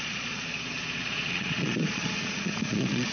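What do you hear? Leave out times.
Kubota L5018 4x4 diesel tractor engine running steadily at a distance while working a field.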